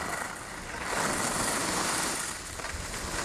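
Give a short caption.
Skis carving a groomed piste.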